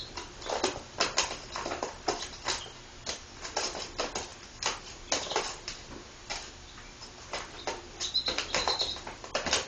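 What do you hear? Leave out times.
Three-day-old Speckled Sussex and Rhode Island Red chicks pecking and scratching on newspaper, a faint irregular patter of small taps.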